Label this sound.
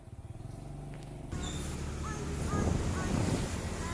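motorcycle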